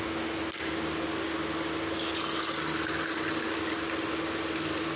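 Shikanji (lemonade) poured from a bowl into a tall glass packed with ice, a splashing pour lasting about three seconds that starts about two seconds in. A single sharp click comes about a second before the pour.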